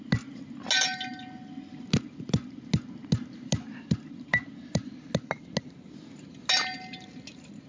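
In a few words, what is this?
grinding stone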